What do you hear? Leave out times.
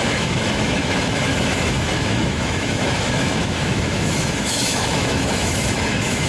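ETR 450 Pendolino electric tilting train running past on a curving track: a steady loud rumble and rush of wheels on rail.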